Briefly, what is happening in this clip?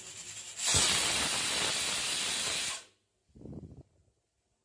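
Premier pressure cooker letting out steam.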